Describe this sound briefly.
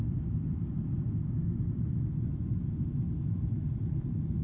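Boeing 777-300 cabin noise during the climb-out: a steady low rumble of engines and airflow, heard inside the cabin, unchanging throughout.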